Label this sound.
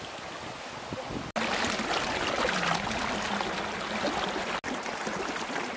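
stream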